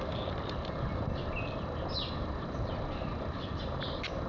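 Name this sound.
bird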